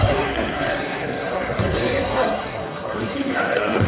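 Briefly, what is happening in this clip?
Basketball being dribbled and bounced on a wooden sports-hall floor, with players' shouts over it, echoing in the large hall.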